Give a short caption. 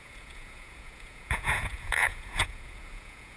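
River water lapping and gurgling against the hull of a small drifting boat, with wind rumble on the microphone and scattered light knocks.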